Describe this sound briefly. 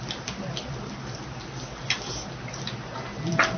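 Close eating sounds.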